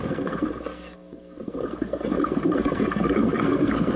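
Scuba diver's exhaled air bubbles gurgling, heard underwater. They die away about a second in, then build up again.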